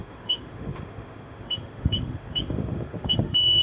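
Car wash pay-station keypad beeping as a five-digit code is keyed in: five short, high beeps spread unevenly over about three seconds, then one longer beep near the end.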